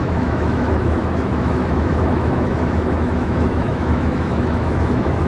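Steady low rumble of road and engine noise inside a moving car's cabin, cutting off suddenly about five seconds in.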